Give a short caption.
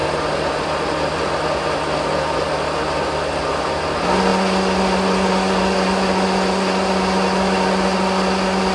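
KitchenAid countertop blender blending a smoothie.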